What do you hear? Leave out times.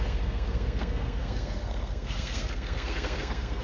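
Steady wind rumble on the microphone, with river water lapping at the rocky bank.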